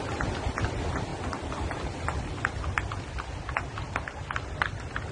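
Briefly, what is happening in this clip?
Thousands of racing pigeons taking off together from release crates: a dense rush of wingbeats like heavy rain that fades steadily as the flock flies away.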